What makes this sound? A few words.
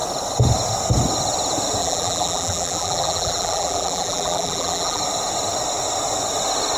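fireworks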